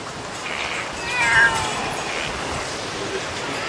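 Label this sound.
cat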